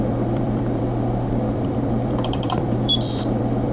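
Steady low electrical hum, with a quick run of clicks about two and a half seconds in and a short high-pitched beep just after three seconds.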